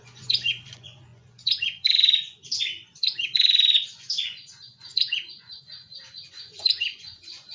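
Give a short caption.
A caged female prenjak giving loud, sharp chirps in clusters, with short gaps between bursts.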